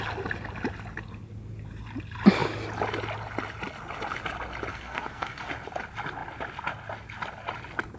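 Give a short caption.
Water splashing and sloshing as a Gordon setter wades and a Dalmatian swims in shallow lake water, uneven and continuous.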